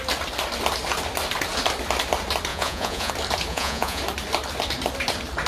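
Audience applauding, a dense, irregular clatter of many hands clapping that keeps up evenly.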